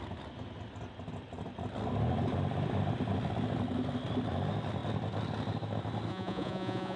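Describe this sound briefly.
Pulling tractor's diesel engine running hard.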